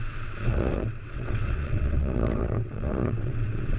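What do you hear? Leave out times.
Engineless go-cart rolling fast downhill on asphalt: a steady rumble of hard wheels on the road with rattling from the cart and wind on the microphone.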